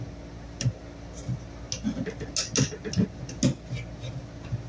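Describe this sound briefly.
Irregular small clicks and taps of stiff copper wires and fingers working at a metal breaker disconnect box's terminals.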